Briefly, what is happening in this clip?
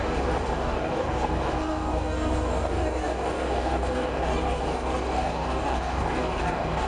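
Large multi-cylinder gas engine of a biomass-gas generator set running at a steady speed. It is an even, unchanging engine sound with no starts or stops.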